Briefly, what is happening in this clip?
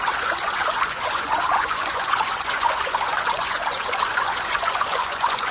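Water flowing through reeds in a shallow stream: a faint, steady trickle with many small ticks.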